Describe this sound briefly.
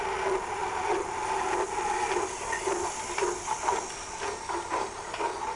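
OO-gauge model steam locomotive and coaches running on the layout's track, with a rhythmic beat and a steady running sound that fade away as the train draws off.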